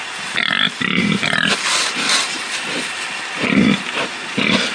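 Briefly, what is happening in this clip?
Domestic pigs grunting.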